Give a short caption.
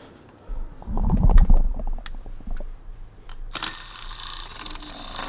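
Handheld battery milk frother whisking a mug of coffee.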